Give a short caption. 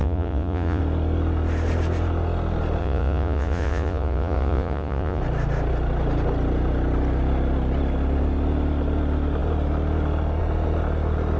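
Motorcycle engine running steadily while riding.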